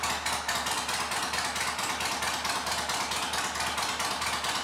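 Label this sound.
motorcycle engine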